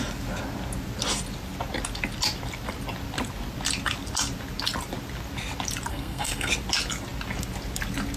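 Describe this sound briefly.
Close-miked eating of spicy river snails: chewing, with frequent short, sharp clicks and smacks at irregular intervals.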